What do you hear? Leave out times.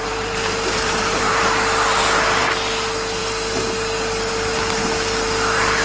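Henry canister vacuum cleaner running with a steady motor whine and rushing suction.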